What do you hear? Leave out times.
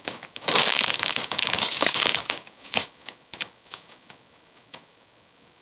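Two bursts of rustling, crinkling noise.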